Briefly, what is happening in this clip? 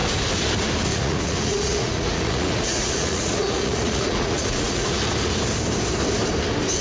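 Freight cars of a passing freight train rolling by, from lumber-loaded centerbeam flatcars to boxcars and tank cars: a steady, loud rumble and clatter of steel wheels on the rails.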